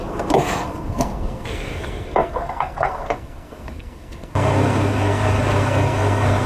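Small clicks and knocks as a motorcycle's locking fuel-tank cap is worked and the nozzle put in. About four and a half seconds in, a petrol pump dispenser starts abruptly with a steady hum and the rush of petrol filling the tank.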